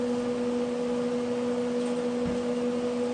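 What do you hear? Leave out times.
Steady electrical hum made of a few fixed tones.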